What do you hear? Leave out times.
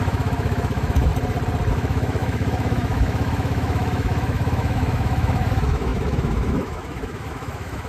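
Motorcycle engine running steadily as the bike is ridden along the road, heard from the rider's seat.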